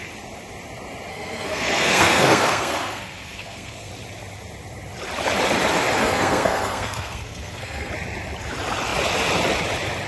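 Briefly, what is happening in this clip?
Small waves breaking and washing up a pebble beach.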